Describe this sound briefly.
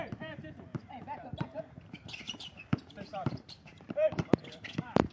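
A basketball dribbled on an outdoor hard court.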